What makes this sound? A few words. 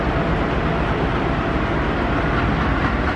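diesel locomotive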